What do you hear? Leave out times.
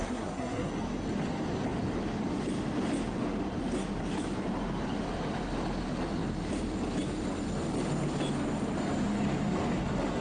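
A train running into the station.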